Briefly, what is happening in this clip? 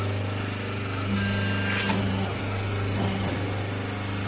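Electric motor of a semi-automatic hydraulic paper plate making machine humming steadily.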